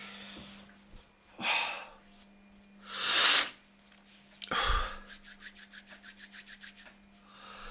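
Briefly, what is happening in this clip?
A man crying.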